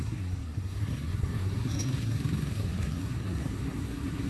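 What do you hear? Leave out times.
Dense street traffic of motorbikes, motorbike tuk-tuks and cars running and passing close by, a steady engine noise throughout.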